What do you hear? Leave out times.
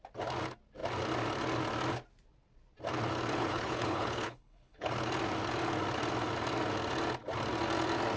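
Electric sewing machine stitching a seam through knit fabric in bursts.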